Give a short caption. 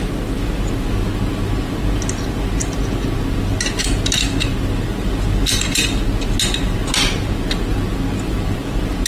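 Scattered light clicks and small clatters of plastic model-car parts being pried loose, handled and set down.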